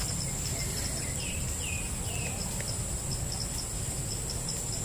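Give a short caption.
Insects trilling steadily.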